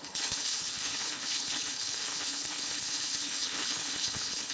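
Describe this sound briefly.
MIG welder arc with CO2 shielding gas, welding 3–4 mm steel plate.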